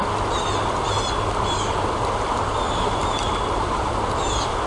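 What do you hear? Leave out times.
Steady rush of flowing river water with a bird chirping in short, repeated phrases.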